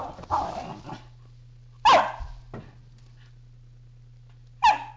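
Schnauzer barking excitedly: a quick run of barks in the first second, then single sharp barks about two seconds in and again near the end.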